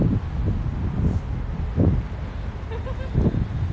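Wind buffeting a phone's microphone during a bike ride: a low, noisy rumble that swells in three gusts.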